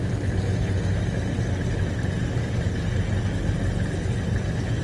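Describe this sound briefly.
A steady low hum of running machinery, even throughout.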